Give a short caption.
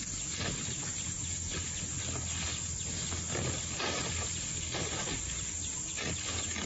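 Steady high-pitched insect chorus with faint bird calls.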